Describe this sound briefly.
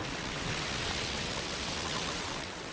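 Ocean waves.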